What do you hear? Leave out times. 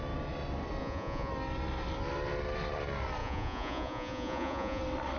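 Nitro RC helicopter (Align T-Rex 700N with a YS 91 SR-X glow engine) flying manoeuvres: engine and rotor whine rising and falling in pitch as it works through the air.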